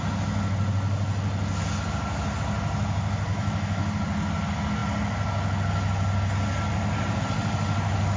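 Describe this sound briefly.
Two EMD SD70M diesel-electric locomotives, with turbocharged two-stroke prime movers, working hard under load to pull a freight train as it rolls past.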